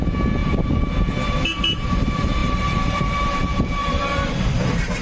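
Rumble of a moving road vehicle, with a steady high-pitched whine that stops about four seconds in.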